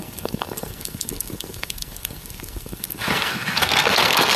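Campfire embers crackling and ticking faintly in sparse sharp pops. About three seconds in, a louder rustle of fabric and gear builds as a backpack is rummaged through.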